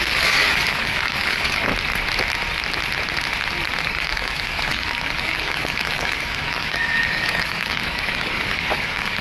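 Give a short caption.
Steady rain falling on a wet cobblestone square: an even hiss scattered with many small ticks of individual drops.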